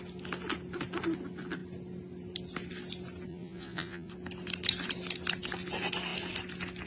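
A small puppy eating soft porridge: faint, wet licking and smacking clicks, coming thicker in the second half, over a faint steady hum.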